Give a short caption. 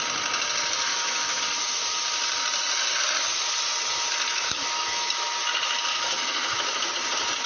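Wood lathe running while a hand-held turning chisel cuts a spinning wooden spindle: a steady scraping of the cut.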